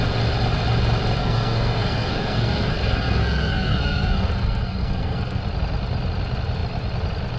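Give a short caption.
Harley-Davidson Street 750's V-twin engine running as the motorcycle is ridden off the street and through a parking garage. Its pitch rises and falls several times with the throttle.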